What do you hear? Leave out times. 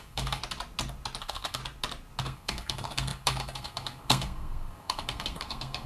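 Keystrokes on a computer keyboard typing a command: quick irregular runs of clicks.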